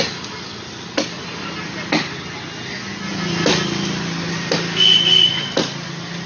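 Sharp chopping blows on the wood of a fallen tree, about one a second, seven strikes, as branches are hacked apart. A low steady hum and faint voices sound under the blows in the middle stretch.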